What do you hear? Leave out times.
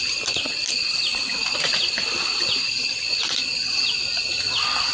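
A steady, high-pitched insect chorus, with scattered sharp clicks and snaps from fig-tree branches and figs being handled and plucked.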